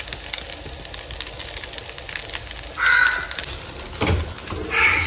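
A crow cawing about two and a half seconds in and again near the end, over faint crackling from the frying pan.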